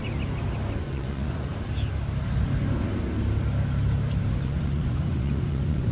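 Electric RC P-47 model's onboard sound system playing a steady, low idling engine sound. A few bird chirps near the start.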